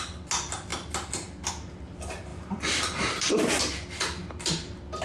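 Raw carrot being bitten and chewed: irregular crisp crunches, with one louder crunch about halfway through.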